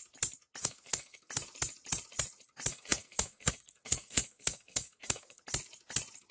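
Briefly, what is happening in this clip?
Engine DIY three-stroke model gasoline engine running on a 12V buzz coil ignition.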